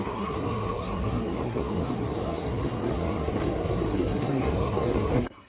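Mumbai suburban local electric train at a station platform, a loud steady rail rumble with a faint held whine in the middle. The sound cuts off abruptly about five seconds in.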